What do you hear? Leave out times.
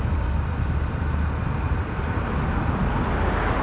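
Tractor engines running as a line of tractors drives past.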